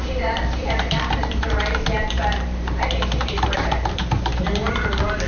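Rapid clicking of typing on a computer keyboard, densest through the middle, with a muffled voice talking over it and a steady low hum underneath.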